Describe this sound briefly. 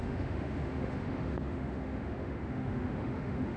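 Steady low rumble of outdoor city noise on a rooftop.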